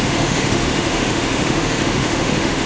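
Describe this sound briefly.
An engine idling steadily, most likely the motor of the small boat carrying the camera, with a fast even pulse and no change in speed.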